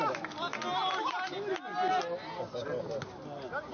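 Men's voices near the microphone, several people talking and calling out over one another, with a few sharp knocks among them, the loudest a little under two seconds in.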